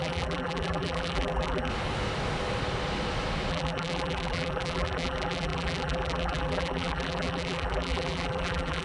Binckhorst Haven, Den Haag - Vent by bridge
Loud airco vent, moving mic. traffic on bridge, quiet harbour ambience. Soundfield Mic (ORTF decode from Bformat) Binckhorst Mapping Project